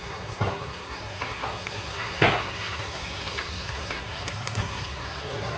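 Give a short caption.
An approaching CSX freight train led by a GE ES44DC diesel locomotive, its rumble slowly growing louder.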